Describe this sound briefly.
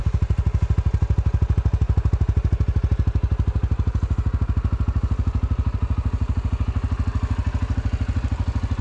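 CFMOTO X520 ATV's single-cylinder four-stroke engine idling steadily in neutral.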